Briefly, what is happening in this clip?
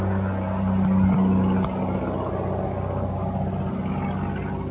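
SAAB 91B Safir's six-cylinder Lycoming piston engine and propeller in flight: a steady drone that slowly grows fainter.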